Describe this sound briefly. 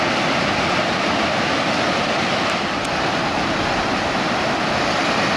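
Ocean surf breaking on a beach: a steady, even rushing wash of waves.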